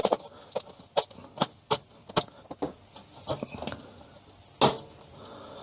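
Plastic retaining tabs on the Amstrad CPC 6128 keyboard's metal back plate clicking as they are pushed free: a string of short sharp clicks, then one louder knock about four and a half seconds in as the plate comes loose.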